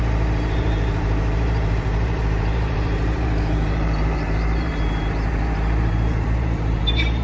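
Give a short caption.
Hyundai Robex 80-7 crawler excavator's diesel engine running steadily as the machine crawls down off a truck bed onto the ground.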